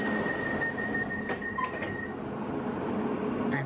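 London Underground Piccadilly line train pulling into a station, heard from inside the carriage: steady running noise with a thin, steady high whine for about the first two seconds.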